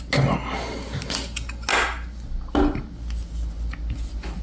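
Hard plastic handling sounds: a short scrape, then a sharp click about two seconds in and a second knock shortly after. A trading card in a rigid plastic case is being fitted onto a clear acrylic display stand.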